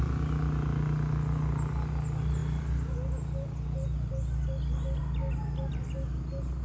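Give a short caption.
Morning bird chirps over a steady low rumble.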